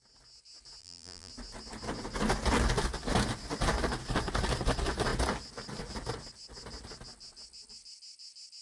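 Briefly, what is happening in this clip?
Crickets chirping in a fast, even pulse throughout.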